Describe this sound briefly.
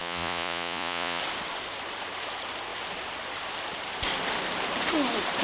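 Fast stream rushing over rocks, with a man splashing through the water.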